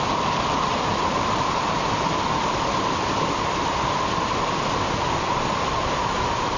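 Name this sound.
waterfall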